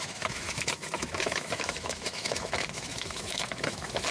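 Close rustling and clicking from something being handled near the microphone: many small irregular clicks and crackles.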